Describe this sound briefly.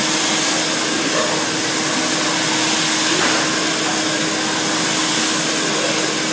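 A hair dryer running steadily: an even blowing hiss with a faint low hum underneath.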